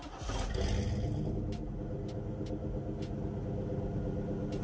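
Pickup truck engine running through a single knockoff Flowmaster 10 series muffler, revved so the exhaust gets much louder about half a second in, then holding a steady deep note.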